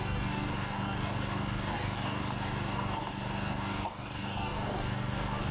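Small petrol engine of a hydraulic rescue-tool power unit running steadily at speed, with a brief dip about four seconds in.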